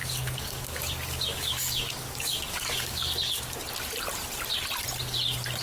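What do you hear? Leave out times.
Domestic ducks bathing in a shallow plastic water trough: irregular splashes and dribbling water, many short sharp splashes scattered throughout.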